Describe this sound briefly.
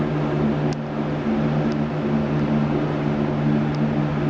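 Steady mechanical hum: a constant low drone with a hiss over it, and two brief clicks.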